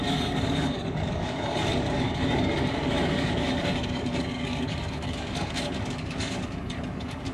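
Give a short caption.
Dodge Ram 4500 tow truck's engine running steadily.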